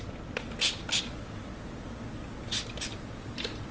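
Trigger spray bottle misting water onto seed-starting mix: about four short hissing squirts in two quick pairs, with a fainter one near the end.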